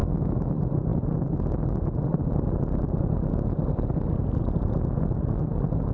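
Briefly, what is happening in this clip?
Steady rush of wind over a handlebar-mounted camera's microphone on a road bike riding fast downhill, a constant low roar with no breaks.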